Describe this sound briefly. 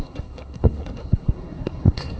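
Outdoor field sound with a steady low hum and scattered clicks.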